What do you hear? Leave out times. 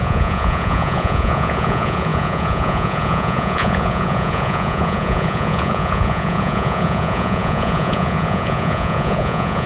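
Creek water running steadily.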